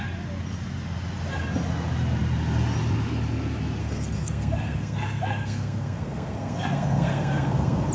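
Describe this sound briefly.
Short animal calls and a few high, arching chirps over a steady background hum.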